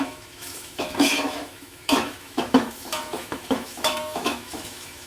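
Slotted metal spoon scraping and knocking against a large metal pot while onions, green chillies and red chilli powder are stirred in hot oil, with the oil sizzling underneath. The strokes come unevenly, several a second apart, some leaving a short metallic ring.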